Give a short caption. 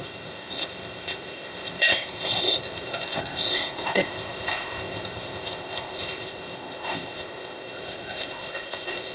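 Flour being mixed and kneaded into dough by hand in a stainless steel bowl: the bowl clanks and scrapes against the stone counter.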